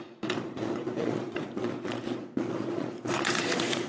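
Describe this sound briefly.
Paper and foil wrapper of a chocolate bar crinkling and rustling as it is pulled open by hand.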